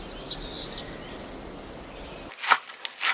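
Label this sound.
knife chopping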